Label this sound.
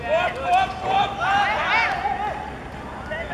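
shouting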